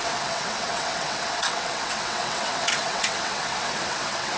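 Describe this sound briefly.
Small plastic clicks and ticks from a Fiat Albea engine ECU harness connector being unlatched by hand and with a small screwdriver, over a steady hiss.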